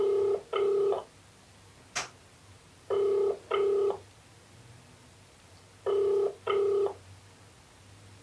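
Telephone ringback tone heard through a mobile phone's loudspeaker: a double ring, two short beeps close together, repeating three times about every three seconds. The called phone is ringing at the other end and nobody answers.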